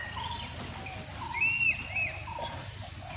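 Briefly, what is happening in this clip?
Birds calling, with short whistled chirps and rising and falling notes scattered throughout, over a steady low background noise and a few sharp clicks.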